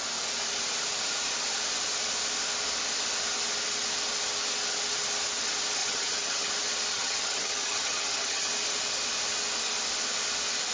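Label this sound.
turbine sprayer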